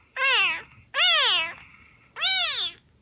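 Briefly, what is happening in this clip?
A very young calico kitten mewing repeatedly.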